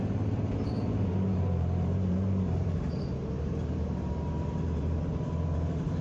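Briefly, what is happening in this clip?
Diesel engine of a 2008 New Flyer D40LF city bus running under way, heard from inside the bus.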